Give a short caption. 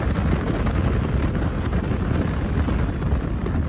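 A KTM Duke 200 ridden at speed: loud, steady wind buffeting on the microphone, with the bike's single-cylinder engine running underneath it.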